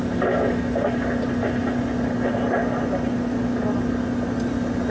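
Kato MR-350R rough-terrain crane's diesel engine running steadily, heard from inside the operator's cab as a constant hum.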